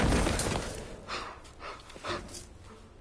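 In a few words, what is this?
gunshot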